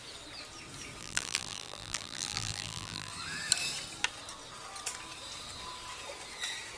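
Banana leaf crinkling and rustling as it is folded into a small parcel by hand, with a few sharp clicks of a metal spoon against a ceramic bowl.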